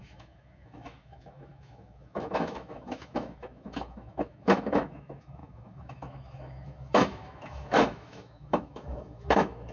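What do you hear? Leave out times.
Irregular clicks and knocks from a flat-screen LED TV's plastic frame being handled.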